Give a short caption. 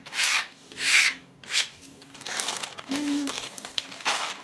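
Plastic card rubbing and scraping across vinyl peel-and-stick wallpaper to smooth it onto a wooden panel and press out air bubbles, in many quick strokes, with the paper liner crinkling as it is peeled back.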